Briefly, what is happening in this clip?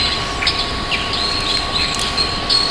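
Birds chirping: many short, quick chirps, over a faint steady tone.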